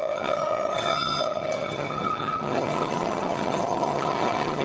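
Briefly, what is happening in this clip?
Vintage double-deck electric tram running on street track, its steel wheels squealing as they grind round the curves. Drawn-out high and lower squealing tones come and go over a steady running rumble.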